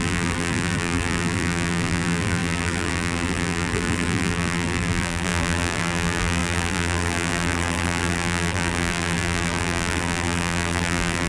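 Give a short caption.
Rushing river rapids pouring over and around boulders: a steady, unbroken noise of flowing water.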